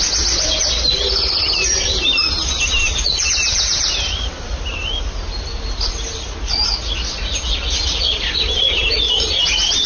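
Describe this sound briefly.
Many short, high-pitched chirping calls coming and going throughout, over a low steady rumble.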